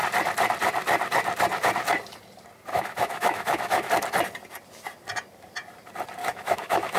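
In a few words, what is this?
grater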